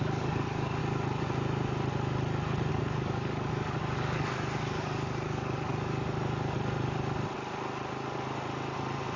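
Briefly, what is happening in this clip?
Engine of the vehicle carrying the camera, running steadily under road and traffic noise.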